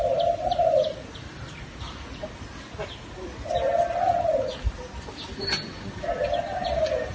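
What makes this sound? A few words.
dove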